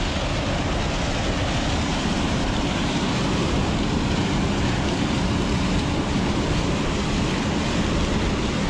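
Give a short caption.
Combine harvester running while harvesting corn, heard from outside the machine: a steady, loud mechanical drone with a faint steady whine.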